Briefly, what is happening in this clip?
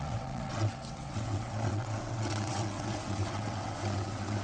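Meccanica Benassi Fox 110 4WD ride-on brush mower running steadily under load as its cutting deck chops through dense brush. Irregular louder knocks and bursts come through as the blade hits thicker stems.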